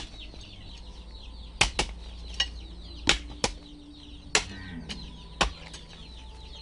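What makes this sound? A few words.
knocking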